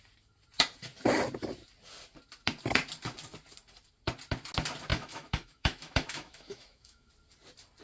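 Hand-fitting the 4L60E's 2-4 servo cover into its bore in the aluminium transmission case: irregular metallic clicks, knocks and scrapes, with a quick run of sharper taps a little past halfway.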